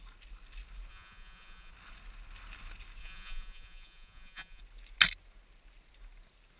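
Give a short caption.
Mountain bike rolling fast down a dry dirt singletrack, heard from a helmet camera: wind rumbling on the microphone over tyre and trail noise with scattered small rattles and clicks.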